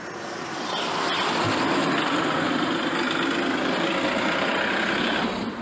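A car driving past on the street: tyre and engine noise swells over the first couple of seconds, holds, and fades away near the end.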